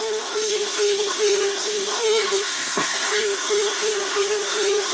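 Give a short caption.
Handheld angle grinder with a sanding pad running against a wooden box, sanding it: a steady whine over a hiss, its pitch wavering slightly as the pad presses on the wood.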